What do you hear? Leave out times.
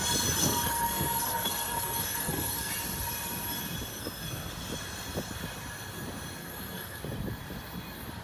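Freight train tank cars rolling past at close range, steel wheels on rail making a steady rumble.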